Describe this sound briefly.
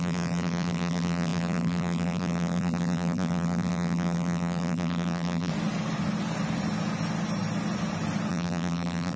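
Peanut-shelling machine running under power from its small engine: a loud, steady engine drone with the machine's hulling noise over it, as peanuts are shelled.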